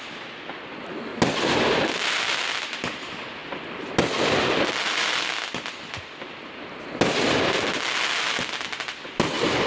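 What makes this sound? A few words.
fireworks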